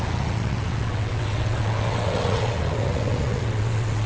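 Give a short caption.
A steady low rumble, with the faint whine of a small brushless FPV quadcopter's motors wavering in pitch as it flies at a distance.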